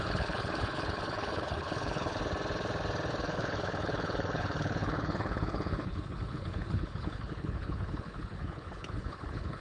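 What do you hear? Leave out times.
Lister 0.6-litre single-cylinder petrol engine of a 1952 Trusty Steed tractor running steadily while pulling a single-furrow plough through soil.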